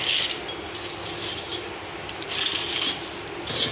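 Crisp breaded chicken strips being handled into a parchment-lined bowl: short bursts of paper rustling and crackling near the start, about two and a half seconds in, and near the end.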